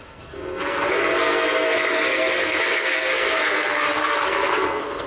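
Steam whistle of Nickel Plate Road 765, a 2-8-4 Berkshire steam locomotive, blowing one long, loud blast of several tones sounding together with a breathy hiss. It starts about half a second in and dies away about five seconds in.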